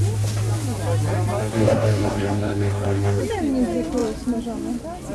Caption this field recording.
a walk around the market, the city, the country & me: november 19, 2010